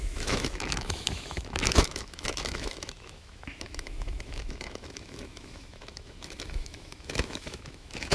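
Plastic zip-top bag crinkling and rustling in irregular bursts as it is handled and pinched shut, loudest about one and a half seconds in.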